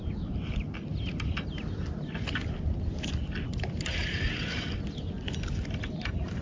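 Spinning fishing reel being handled and wound, giving small irregular clicks and ticks, with a brief hiss a little past halfway, over a steady low rumble.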